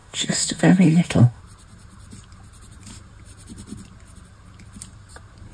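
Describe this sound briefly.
Faber-Castell watercolour pencil scratching lightly over textured linen cardstock as grey is shaded onto die-cut brickwork.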